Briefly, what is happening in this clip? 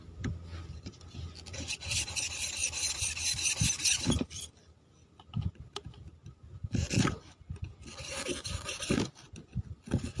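Hand tool scraping and rasping against a small fired-clay pot being opened.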